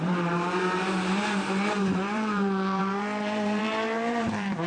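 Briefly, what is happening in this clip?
Small hatchback rally cars, a Renault Clio first, revving hard through a tight bend one after another. The engine pitch drops repeatedly on braking and downshifts and climbs again as each car accelerates away.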